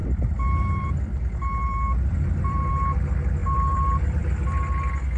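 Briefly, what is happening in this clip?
1995 GMC 3500's 6.5-litre turbo-diesel V8 idling steadily.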